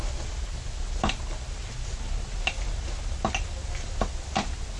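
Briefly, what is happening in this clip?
Irregular sharp clicks and light knocks of the chainsaw's plastic starter cover and a small metal tool being handled as the cover is worked loose.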